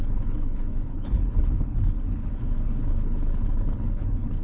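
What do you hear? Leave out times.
Steady low rumble of a vehicle driving on the road, engine and tyre noise together.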